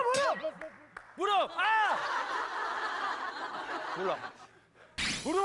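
Short exclamations and snickering laughter from several people.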